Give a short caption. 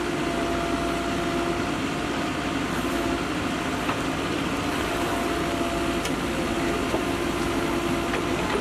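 Mahindra Earthmaster SX90 backhoe loader's diesel engine running steadily while the backhoe arm digs, with a few brief knocks now and then.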